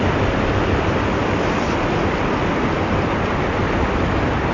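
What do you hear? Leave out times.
Steady rushing of a fast river current flowing over rocks close by, an even, unbroken wash of water noise.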